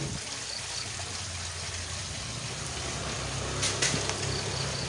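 Steady background noise with a faint low hum that comes in after about two and a half seconds and a single brief click just before four seconds in.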